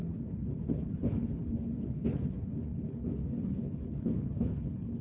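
Steady low rumble inside a moving aerial ropeway cabin, with irregular knocks and clicks.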